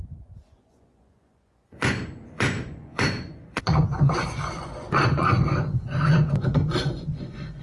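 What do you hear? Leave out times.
Sharp hammer taps on steel shaft parts, seating a collar and bearings onto a shaft.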